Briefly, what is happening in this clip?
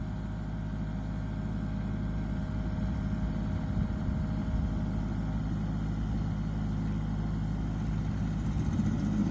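A John Deere compact tractor's diesel engine runs steadily, driving a three-point-hitch PTO stump grinder.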